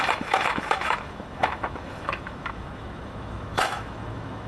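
Buzz Bee Extreme Blastzooka air-pump foam blaster: a quick run of clicking pump strokes stops about a second in, a few soft handling clicks follow, and the blaster fires a Nerf missile with one sharp pop near the end.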